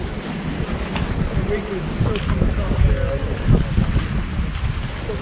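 Wind buffeting the microphone in uneven gusts, with faint voices of people talking in the background.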